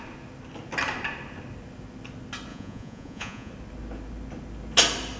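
Steel rigging hardware of d&b line array loudspeakers clicking as the boxes' front links are handled and set into place: a few light metallic clicks, then a louder clank about four and a half seconds in.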